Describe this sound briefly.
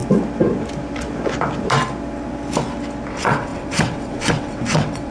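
Chef's knife slicing raw chicken breast into thin pieces, the blade knocking on the cutting board with each cut.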